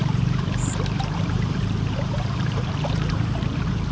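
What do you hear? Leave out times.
A faint steady hum.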